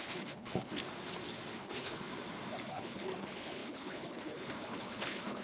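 Insects trilling in a steady high-pitched drone, with a few brief scratchy rustles, the loudest just at the start.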